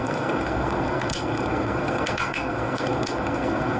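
Small plastic clicks of a Transformers Human Alliance Sideswipe toy as its parts are pushed and clipped into place by hand: a few scattered sharp clicks, three of them in quick succession midway.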